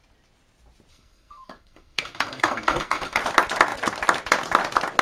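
Hands clapping in an even rhythm, about four sharp claps a second, starting about one and a half seconds in after a short near-silence.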